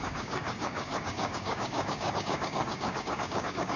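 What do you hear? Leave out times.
Handheld torch flame running steadily with a fast flutter, played over wet epoxy on a turning tumbler to pop the surface bubbles.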